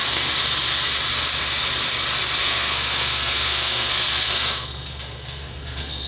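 90-amp flux-core wire welder laying an overhead weld bead: the arc gives a steady hiss that starts at once and stops abruptly about four and a half seconds in. A low steady hum runs underneath.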